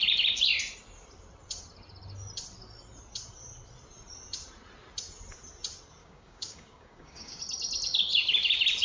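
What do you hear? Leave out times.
Outdoor birdsong.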